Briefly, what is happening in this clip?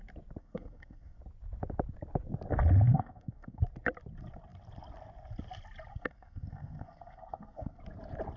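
Underwater sound heard through a camera housing: a muffled wash of moving water with scattered clicks and knocks.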